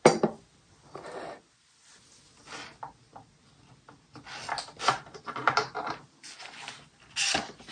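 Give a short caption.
Clinks, knocks and rustles of a square glass ink bottle and its cap being handled and cleared off a wooden desk.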